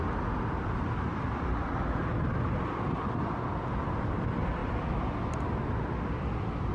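Steady outdoor noise of road traffic with wind rumbling on the microphone; no distinct train sound stands out.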